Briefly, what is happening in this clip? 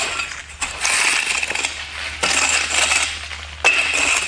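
Damp joint sand being raked back and forth over concrete pavers.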